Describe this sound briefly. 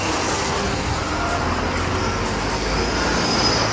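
Street traffic.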